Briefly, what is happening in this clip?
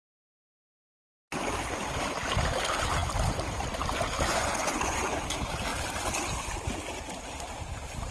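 Small waves lapping and splashing against a rocky shore, with a low wind rumble on the microphone.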